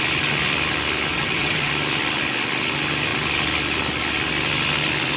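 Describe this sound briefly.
Cummins KTA19 marine diesel engine running loud and steady, heard at the ship's exhaust stacks, with a slow regular throb in its low note. The noise goes with black smoke from the stack, which the owner counts as engine trouble.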